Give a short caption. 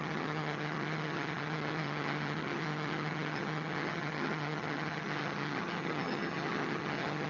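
Wirtgen W2200 cold milling machine running as it mills an asphalt road surface: a loud, steady mechanical din over a constant low engine hum.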